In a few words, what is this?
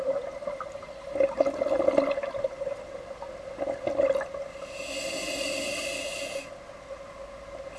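scuba regulator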